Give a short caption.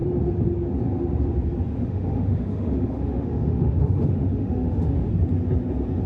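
Siemens S70 light-rail vehicle running between stations: a steady low rumble of wheels on rail with a faint hum, heard from inside the car.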